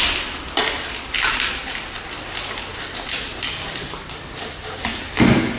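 Scattered clicks, taps and small knocks of hard plastic and metal parts and a screwdriver being handled while a scooter's handlebar mirror and front fairing bracket are fitted, with one louder knock near the end.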